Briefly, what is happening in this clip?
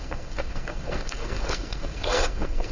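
Close-miked eating sounds: chewing and biting, an irregular run of short wet clicks and smacks.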